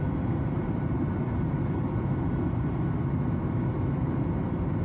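Steady cabin noise inside a Boeing 737 MAX 8 climbing after takeoff, heard from a window seat over the wing: a deep, even rumble of the CFM LEAP-1B engines and rushing air, with faint steady tones above it.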